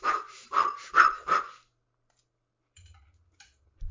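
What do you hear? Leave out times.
A man gagging and coughing.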